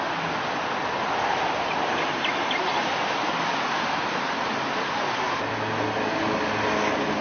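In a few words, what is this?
traffic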